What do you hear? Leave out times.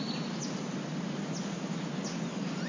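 Wild birds calling.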